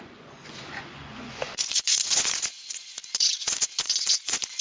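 Scrap metal-detecting finds, rusty nails and small pieces of lead, copper and brass, clinking and rattling as a hand rakes through them in a plastic sieve. It comes as an irregular run of sharp clicks starting about two seconds in.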